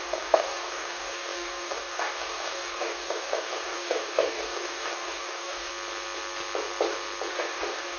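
Marker pen writing on a whiteboard: scattered faint short strokes and taps over a steady electrical hum.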